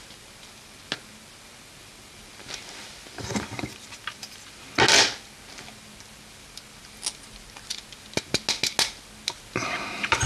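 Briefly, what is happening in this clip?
Scattered small metal clicks and taps as a picked euro cylinder lock is taken apart by hand, its plug worked out of the housing with a tool.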